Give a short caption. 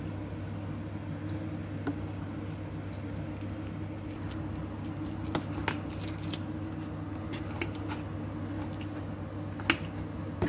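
Metal potato masher working mashed potatoes in a stainless steel pot.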